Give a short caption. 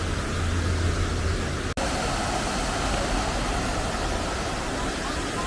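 Outdoor plaza ambience: the steady splashing of a large fountain mixed with the voices of passers-by and a hum of city traffic.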